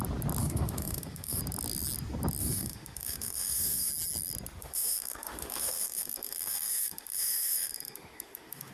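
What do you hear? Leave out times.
Spinning reel being cranked on a retrieve, its gears ticking rapidly with a thin whine in two long stretches.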